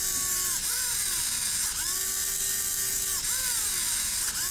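Continuous-rotation micro servo spinning, its gear-motor whine holding a steady pitch for over a second, then dipping and climbing back, in a cycle that repeats about every two and a half seconds.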